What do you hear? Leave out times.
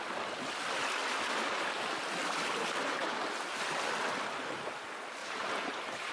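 Small sea waves breaking and washing in at the shoreline.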